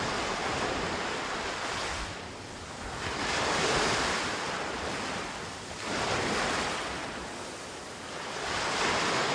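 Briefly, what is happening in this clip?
Sea waves washing in and drawing back.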